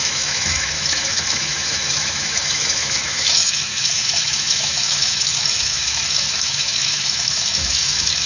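Water running steadily in a stainless steel kitchen sink around a floating saucepan, an even hiss with no knocking from the pan.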